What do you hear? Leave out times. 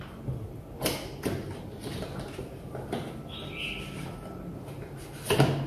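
A cardboard product box being unpacked by hand: the inner box slid out and lids lifted, with scattered irregular taps, scrapes and rustles of cardboard and packaging, over a steady low hum.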